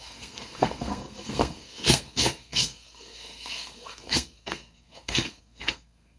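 A hand rubbing and brushing the wet sleeve of a softshell jacket, checking whether the water has soaked in: a series of short, irregular swishes of fabric.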